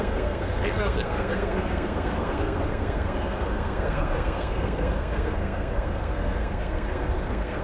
kreuzberg, kottbusser str. - 1.mai, strassensperre u. -verkauf / roadblock, street seller
01.05.2009 22:10 strassenverkauf von getränken an einer strassensperre am rande der auseinadersetzungen zum 1.mai in kreuzberg / street selling of drinks at a roadblock close to the kreuzberg mayday conflicts.